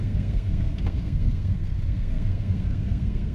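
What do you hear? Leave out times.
Car driving in the rain: a steady low road rumble with a fainter hiss above it, unbroken throughout.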